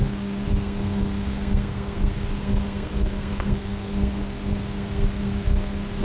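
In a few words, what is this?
hum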